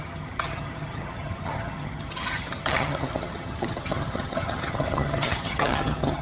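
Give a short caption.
Skateboard wheels rolling on concrete and stone paving, with scattered sharp clacks of tails popping and boards slapping down during flip-trick attempts.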